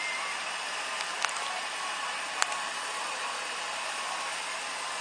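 Steam locomotive No. 461 standing and hissing steam steadily, with a few sharp clicks.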